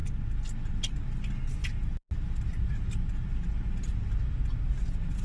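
Steady low rumble inside a car cabin, with short crackles of a plastic food bag and mouth sounds of eating: finger-licking and a bite. The sound cuts out for an instant a little over two seconds in.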